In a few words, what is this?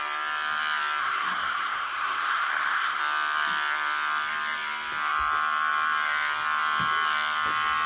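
hair clippers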